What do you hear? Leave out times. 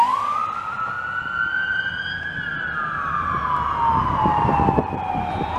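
Police car siren wailing.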